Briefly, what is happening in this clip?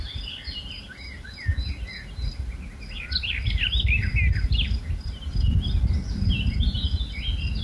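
Birds chirping and singing, many short calls overlapping, over a steady high pulsing trill.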